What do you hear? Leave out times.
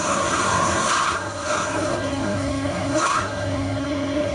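A power tool's spinning bit in a horizontal mortising jig running steadily while it cuts a mortise into a wooden beam.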